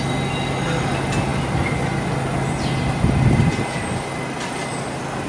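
New York City subway train at a station: steady rumble and rail noise with a low hum, which cuts out about three and a half seconds in, and a brief louder swell just before.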